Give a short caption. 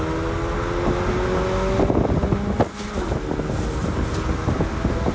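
Mercedes-AMG GLA 45's turbocharged four-cylinder engine under hard acceleration, heard from inside the cabin.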